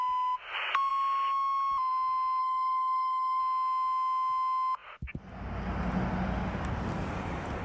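Fire dispatch pager tones. A steady beep, a short burst of radio static, then a two-tone page: a one-second tone followed by a slightly lower three-second tone. About four and a half seconds in they cut off abruptly, giving way to street noise and the low rumble of a fire engine's motor.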